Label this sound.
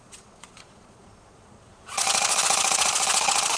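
airsoft gun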